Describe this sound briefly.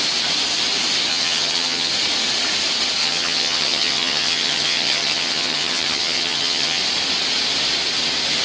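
Steady hissing, rushing machine noise of a running PET bottle juice filling line, with its rotary star wheels and filler turning.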